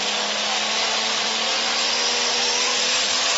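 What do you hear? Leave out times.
Pulling tractor's diesel engine running hard under load from the weight sled, its pitch creeping slowly upward.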